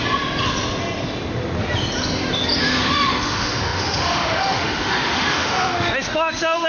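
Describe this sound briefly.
Basketball game sounds echoing in a gym hall: the ball bouncing, footsteps and spectators' voices.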